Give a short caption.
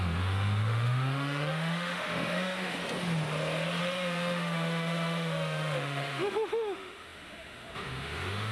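Jeep Wrangler Rubicon's 3.8-litre V6 revving up and falling back again and again as it drives through deep mud.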